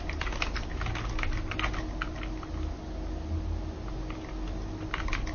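Computer keyboard typing: two bursts of quick keystrokes, a longer run in the first half and a short one near the end.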